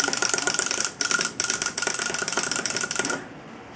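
Small pull-chain toy's clockwork mechanism running down, a fast whirring rattle of clicks with a steady whine under it, cutting off about three seconds in.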